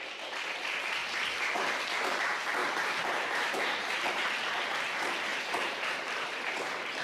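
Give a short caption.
Audience applauding.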